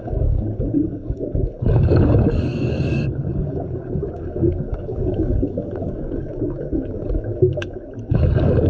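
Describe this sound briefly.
Scuba breathing heard underwater through a camera housing.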